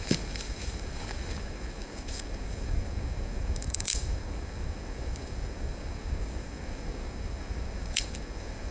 Sound effects > Human sounds and actions
Snapping and breaking of small dry twigs and branches.
forest, breaking, snap, foley, crackle, wood, branch, twigs